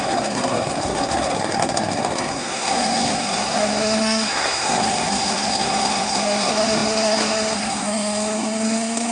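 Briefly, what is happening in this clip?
Mobylette moped's small two-stroke single-cylinder engine running.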